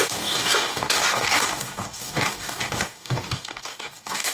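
Stiff glittered scrapbook paper crinkling and clear sticky tape being pulled and torn as the paper is taped around a cardboard tube, in short scattered crackles that are loudest and densest in the first second or so, then sparser.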